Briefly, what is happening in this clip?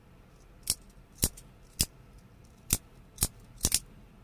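Carbon fiber haptic coin clicking as its two magnet-held halves are thumbed out of line and snap back together.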